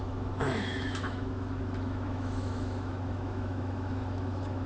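Steady low mechanical hum with a droning tone, and a brief rustle of handling about a second in.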